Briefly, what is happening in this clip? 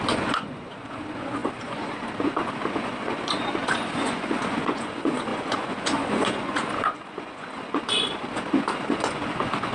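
Close-miked crunching and chewing of pieces of a small unglazed clay pot, a dense crackle of gritty clicks.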